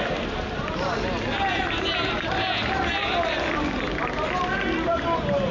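Distant voices calling out across a football pitch, over low crowd noise.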